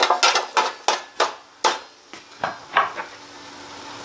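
Raw sweet potato fries clattering against a metal roasting tin as they are tossed by hand in oil: a quick run of knocks for about two seconds, then a few scattered ones.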